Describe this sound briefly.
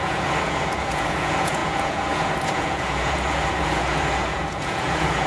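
Steady machinery hum around a vertical packaging machine, with a low throb that comes and goes.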